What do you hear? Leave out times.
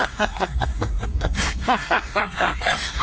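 Voices snickering and chuckling, short bursts of laughter that run on through the stretch.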